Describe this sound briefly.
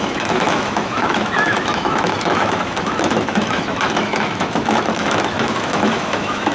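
A large feeding flock of gulls, black-headed gulls among them, calling over one another in a dense clamour, with constant wing flapping and splashing in shallow water as they compete for food thrown from a bucket.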